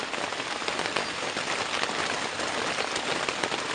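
Heavy rain falling steadily on a river and the grass around it, heard from under a tarp tent: a dense hiss thick with the ticks of single drops.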